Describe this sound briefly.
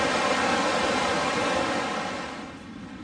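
Steady rush of a fast-flowing river running over rapids.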